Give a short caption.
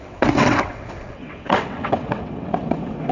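Skateboard wheels rolling on smooth concrete with a low rumble, broken by a dozen or so sharp clacks of the board popping and landing.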